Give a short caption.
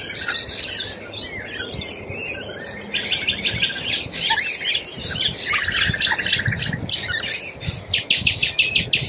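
A flock of rainbow lorikeets chattering and screeching while they feed: rapid, rasping pulsed calls from many birds at once, overlapping in bouts that keep coming.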